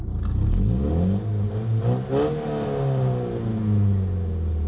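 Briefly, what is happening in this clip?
Ford Sierra engine, with a newly changed LPG mixer, idling steadily.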